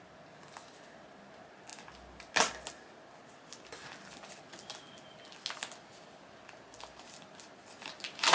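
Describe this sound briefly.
Clear plastic packaging crinkling and rustling in the hands as a new baby bottle is unwrapped, with irregular sharp clicks of the plastic.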